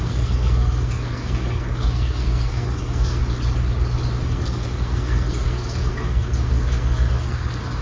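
Aquarium water bubbling and dripping: many small, irregular pops and trickles of air bubbles breaking the surface, over a steady low hum.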